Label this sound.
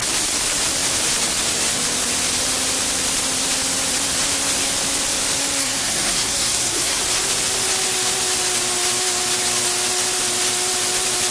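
drone motors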